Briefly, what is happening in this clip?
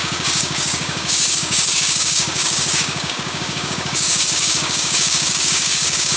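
Metal rubbing and scraping in repeated short bursts as a motorcycle rear brake caliper is worked by hand with pliers, over a steady low machine hum.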